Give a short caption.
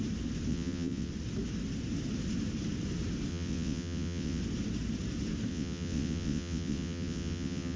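Heavy downpour.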